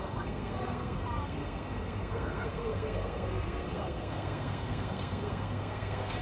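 Street ambience: people chatting nearby over a steady low traffic rumble, with one brief sharp clatter near the end.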